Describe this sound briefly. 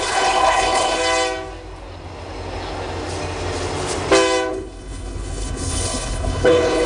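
Union Pacific diesel locomotive's air horn sounding a chord of several notes.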